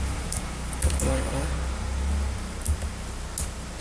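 Typing on a computer keyboard: about five separate keystrokes, unevenly spaced, over a low steady hum.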